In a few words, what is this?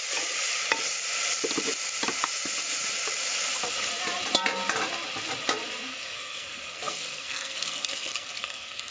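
frying food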